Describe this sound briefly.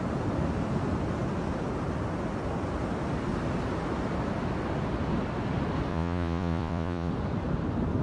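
Steady rush of breaking ocean surf with wind buffeting the microphone.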